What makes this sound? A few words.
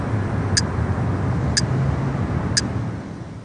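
clock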